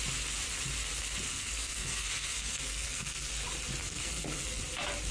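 Chopped tomatoes frying in hot oil with onion and spices in a kadhai: a steady sizzling hiss with small pops, and one sharper click near the end.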